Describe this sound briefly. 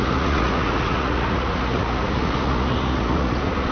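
Motorbike riding in city traffic: a steady rush of wind and road noise with the engine running underneath.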